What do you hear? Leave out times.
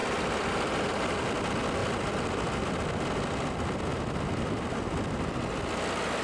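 John Deere 4045HFG92 four-cylinder diesel of a Multiquip DCA-70SSJU4i generator set running steadily at its governed 1800 rpm, loaded by a load bank during a load test.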